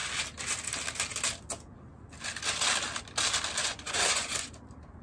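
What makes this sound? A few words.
parchment paper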